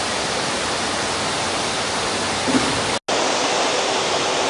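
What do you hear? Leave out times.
Steady rush of running water.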